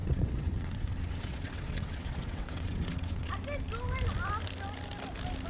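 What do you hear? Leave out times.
Low rumbling wind and handling noise from the moving camera.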